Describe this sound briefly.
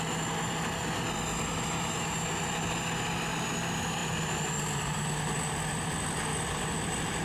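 Sit Charoen Kan Chang tracked rice combine harvester cutting and threshing rice, its engine and threshing machinery running in a loud, steady drone with a high whine whose pitch drifts slightly up and down.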